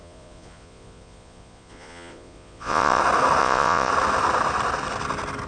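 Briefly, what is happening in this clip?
Liquid-fuel (kerosene) torch burning, its jet flame giving a steady rushing hiss.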